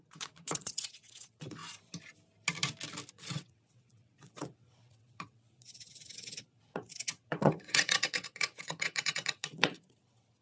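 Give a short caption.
Rustling, clattering handling noise.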